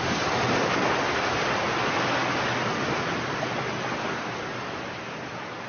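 Sea surf washing on a beach, a steady hiss of waves that slowly fades out.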